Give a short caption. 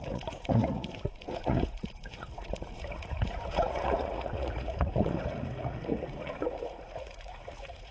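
Muffled underwater water noise picked up by a submerged camera.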